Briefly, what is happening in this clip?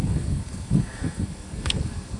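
Wind buffeting the microphone in uneven gusts, a heavy low rumble.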